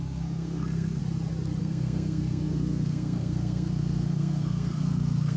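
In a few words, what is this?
vehicle engine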